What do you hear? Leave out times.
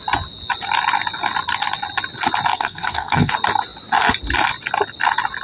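Crinkling and small clicks of a packet of black pepper powder being worked open by hand, over a faint steady high-pitched whine.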